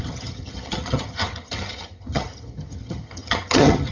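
Cardboard boxes being shifted and slid about inside a large cardboard shipping box by gloved hands: a series of short scrapes and knocks, the loudest near the end.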